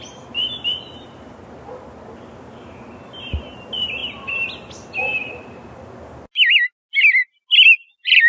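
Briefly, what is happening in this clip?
European robin singing.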